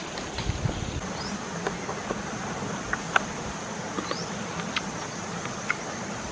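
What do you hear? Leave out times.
Steady high-pitched drone of insects, with scattered sharp little clicks and snaps as fruit is picked and handled.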